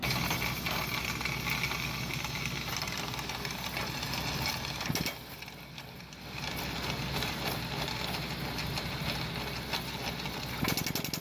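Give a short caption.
Excavator-mounted hydraulic driver hammering and turning a steel ground screw into rocky soil, a fast, dense rattle of blows over the running excavator engine. It comes in stretches.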